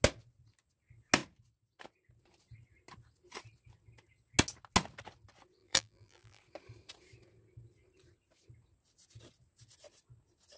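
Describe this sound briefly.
Knife chopping through a pig head on a wooden stump block: about a dozen sharp chops at uneven intervals, with scraping and slicing through meat and bone between them.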